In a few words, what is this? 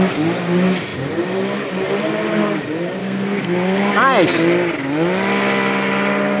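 snowmobile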